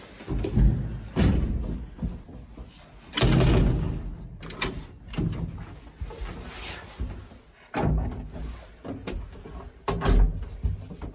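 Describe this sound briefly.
Doors of a 1938 MOC passenger lift being opened and shut by hand: a string of clunks, bangs and latch rattles from the shaft door and the cabin's wooden doors.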